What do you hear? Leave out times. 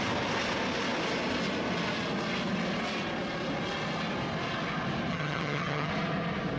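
Airbus A350 airliner's Rolls-Royce Trent XWB turbofans running at takeoff power as it climbs out past.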